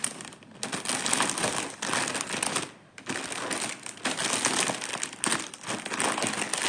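Clear plastic bag crinkling as hands stuff skeins of embroidery floss into it and press it flat. It comes in two stretches, with a short pause about two and a half seconds in.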